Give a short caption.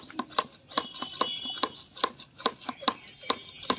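A 2-litre hand-pumped pressure sprayer being pumped to build up pressure.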